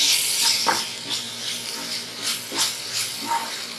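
Wooden spatula stirring and scraping a thick coconut-onion masala in a nonstick pan, a few soft scraping strokes over a light sizzle that thins after the first second.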